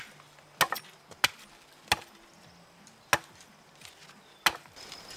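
Hatchet chopping into a green mimosa pole: six sharp, unevenly spaced strikes of the blade into wood.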